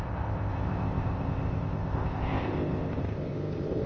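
Motorcycle engine running steadily while riding, with road and wind noise over the microphone.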